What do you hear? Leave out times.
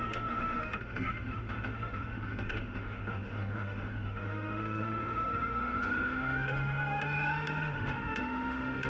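Mitsubishi Lancer Evolution X rally car's turbocharged four-cylinder engine, heard from inside the cabin, driven hard with repeated rises in pitch that drop back at each gear change. Steady road and tyre noise runs underneath, with scattered sharp ticks.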